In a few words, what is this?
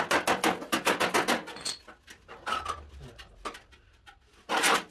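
hammer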